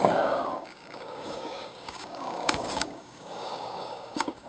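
A person breathing close to the microphone, with a few light clicks.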